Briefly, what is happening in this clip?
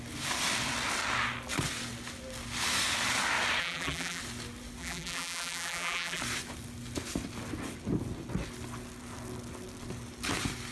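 A sponge soaked in foamy Pine-Sol lather being squeezed and kneaded by hand in a plastic bucket.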